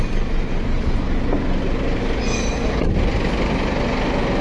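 Isuzu D-Max diesel engine idling steadily just after being started, with a single thump about three seconds in.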